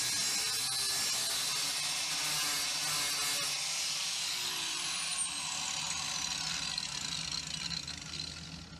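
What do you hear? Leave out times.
Angle grinder grinding metal, running steadily with a high whine.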